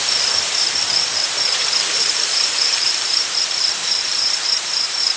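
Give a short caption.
Crickets chirping in a steady, fast-pulsing trill, over very strong wind blowing through prairie grasses.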